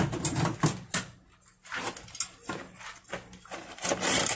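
Wooden chopsticks knocking and scraping against baked chicken wings and the parchment-lined metal air fryer basket as the wings are turned over: a run of irregular clicks and paper rustles, busiest near the end.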